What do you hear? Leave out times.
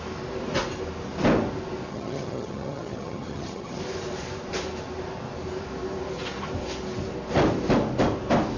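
A cleaver chops roast duck on a thick round wooden chopping block: sharp thuds at irregular spacing.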